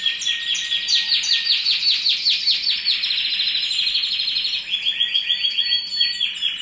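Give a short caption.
Several Spanish timbrado canaries singing together: fast rolling trills and rapidly repeated notes, one strain running into the next and often two birds overlapping at different pitches.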